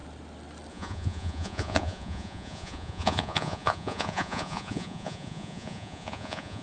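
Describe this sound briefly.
Cardboard box and paper packaging being handled.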